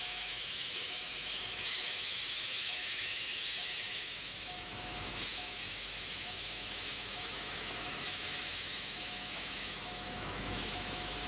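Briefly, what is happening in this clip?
Steam locomotive venting steam.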